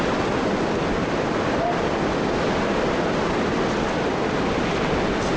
Summer Beach Storm
Ambient sound of waves on a beach during storm. August 2021. Recorded on Zoom Hn4 Pro with Rode Videomic microphone. Some wind noise despite dead cat.
Bournemouth, cliff, sea, storm, United-Kingdom, waves, wind